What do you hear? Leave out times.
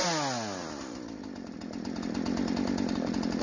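Husqvarna 236 X-Torq two-stroke chainsaw being pull-started: short bursts as the cord is pulled.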